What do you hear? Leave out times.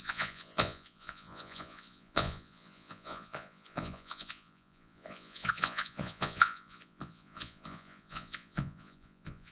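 Close-up food-prep sounds: hot sauce poured from a bottle into a stainless-steel bowl of chicken pieces, and the chicken stirred in the sauce with a silicone spatula. Scattered knocks and taps against the bowl run through it.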